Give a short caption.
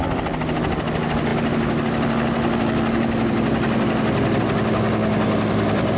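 Robinson R44 Raven I helicopter's six-cylinder Lycoming O-540 piston engine and two-blade main rotor running as it comes in to land, hovers low and settles onto its skids.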